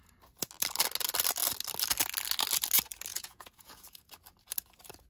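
Plastic toy packaging crinkling and tearing as it is pulled open by hand: a dense crackle with sharp clicks, loudest about half a second in and thinning out after the middle.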